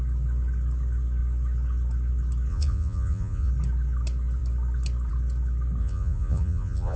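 Light, sharp metallic ticks from a lock pick working the pin stacks of a brass Yale 7-pin padlock while tension is held on the core. There are about seven, irregularly spaced, the loudest about halfway through, over a steady low hum.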